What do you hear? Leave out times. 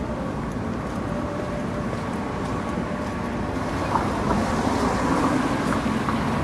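City street traffic.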